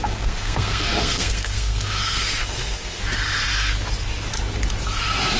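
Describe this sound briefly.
Hands gripping and twisting the front section of a Nikon Monarch UCC rifle scope to unscrew it counterclockwise.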